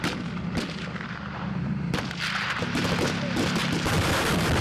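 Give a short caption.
Military exercise gunfire: repeated sharp shots and blasts, over a steady low drone.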